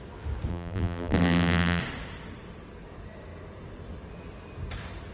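A judoka landing on the tatami during a kata throw: one heavy thud of the body hitting the mat about a second in, dying away over under a second, after a few softer thuds of feet on the mat.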